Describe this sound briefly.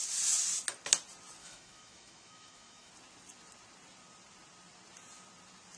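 Hobby knife blade drawn along a steel ruler, scoring and cutting cardstock.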